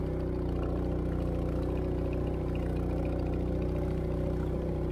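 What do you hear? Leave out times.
Honda GX200 single-cylinder four-stroke engine on a longtail (ketinting) boat drive, running steadily under way with a wooden jukung boat at speed.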